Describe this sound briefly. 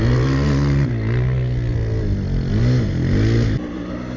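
400 cc single-cylinder four-stroke quad bike engine revving up and down over and over as it rides through sand.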